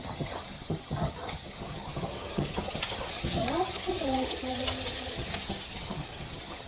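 Flour-dredged chicken pieces sizzling as they shallow-fry in hot oil and butter in a frying pan. A few sharp clicks and knocks come from the pieces being handled and laid in the pan.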